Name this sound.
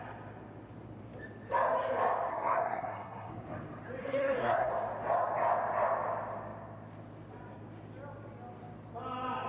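dog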